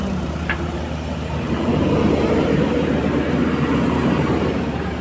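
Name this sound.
backhoe loader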